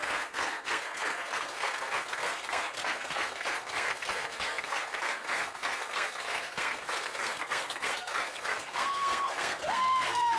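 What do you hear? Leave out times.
Theatre audience applauding: dense, sustained clapping from a full house.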